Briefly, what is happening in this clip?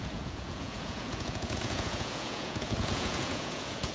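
Continuous automatic gunfire from machine guns on a firing line, the bursts overlapping without a break.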